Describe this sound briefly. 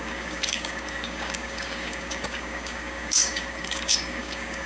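Wet mouth sounds of people biting and sucking on lemon wedges: a few short, separate squelches and smacks.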